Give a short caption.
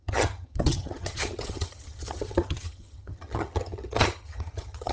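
Clear plastic wrapper on a trading-card box being torn open and crumpled, making a dense, irregular crackling with a few sharper snaps.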